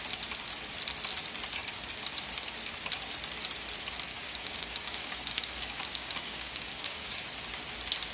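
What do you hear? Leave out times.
Steady rain falling, with a dense patter of drops hitting a surface.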